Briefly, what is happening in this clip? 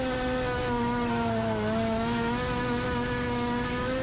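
Race car engine running hard at high revs, heard from inside the cockpit.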